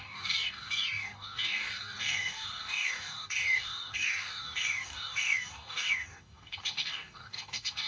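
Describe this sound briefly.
White-breasted waterhen calling: a dense, continuous run of loud repeated calls with falling notes.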